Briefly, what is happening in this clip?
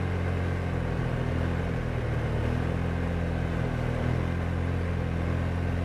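ATV engine running steadily while riding along the trail, its note stepping up and down as the throttle and speed change.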